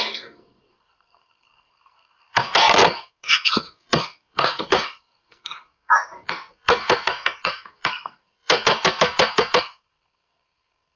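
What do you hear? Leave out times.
Sharp taps and knocks of small objects being handled.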